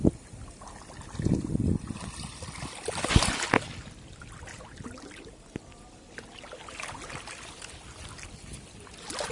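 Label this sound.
water splashing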